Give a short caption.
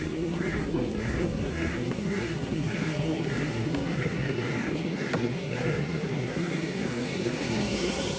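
Pedestal bench buffer running, its cloth buffing wheel pressed against a plastic car headlight lens to polish it: a steady motor hum under the rushing of the wheel on the lens.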